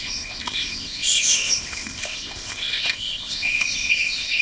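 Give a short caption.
A dense chorus of many songbirds singing at once: overlapping quick chirps, trills and gliding whistles.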